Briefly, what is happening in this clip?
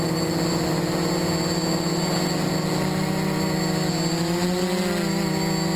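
Quadcopter's electric motors and propellers buzzing at a steady pitch, heard close up from the onboard camera.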